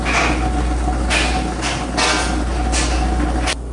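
Coconut milk boiling hard in a lidded pan: a steady bubbling with irregular pops over a constant low hum. It cuts off suddenly near the end.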